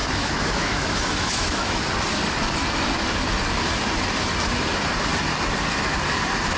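Steady outdoor street noise with a heavy low rumble and no distinct engine note, and a short sharp click about one and a half seconds in.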